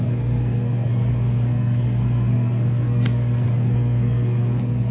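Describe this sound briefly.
Microwave oven running with a steady low electrical hum, with a few faint clicks from a tuna can being handled.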